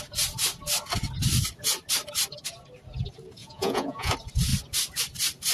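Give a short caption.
Soft grass broom sweeping sun-dried unhusked rice grains across a concrete road.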